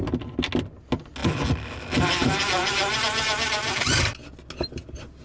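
A cordless drill-driver running for about two seconds on a screw in wooden trim, its motor whine wavering in pitch, and stopping suddenly. Before it come a few clicks and knocks of the tool being handled against the wood.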